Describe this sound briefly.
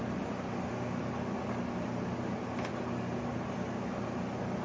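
Weisser 16-inch gap-bed engine lathe running under power, its drive and gearing giving a steady hum, with a few faint clicks.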